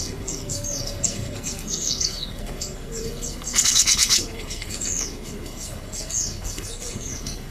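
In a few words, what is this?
songbird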